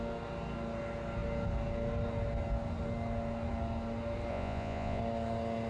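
Class 66 diesel freight locomotive's two-stroke V12 engine running as it hauls a train of tank wagons: a steady drone with a low rumble underneath.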